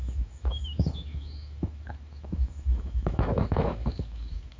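Footsteps and irregular soft knocks and thumps, busiest about three to four seconds in.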